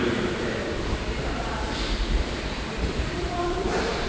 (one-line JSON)
{"title": "mettmann, neanderstrasse, rathaus", "description": "aufnahme im rathaus, morgens, schritte in fluren, türen, stimmen, aufzugfahrt\n- soundmap nrw\nproject: social ambiences/ listen to the people - in & outdoor nearfield recordings", "latitude": "51.25", "longitude": "6.97", "altitude": "135", "timezone": "GMT+1"}